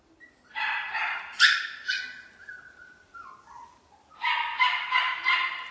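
Long-haired Chihuahua puppy yipping and barking in a high pitch: a few sharp yips about half a second in, trailing off into a falling whine, then a quick run of about four yips near the end.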